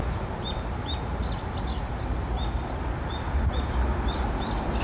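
Small birds chirping with short, high calls, a couple a second, over a low steady outdoor rumble.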